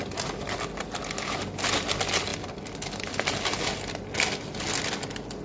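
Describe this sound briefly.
Clear plastic bag of cake-mix powder crinkling in irregular crackles as it is shaken and emptied into a glass mixing bowl.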